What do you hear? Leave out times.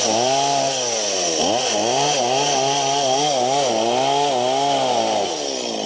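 Small two-stroke chainsaw revved up and down again and again in clusters, with steady-running stretches between, while cutting brush and saplings.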